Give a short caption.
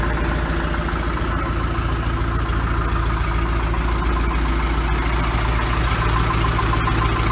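The backhoe's John Deere 4045D four-cylinder diesel engine idling steadily.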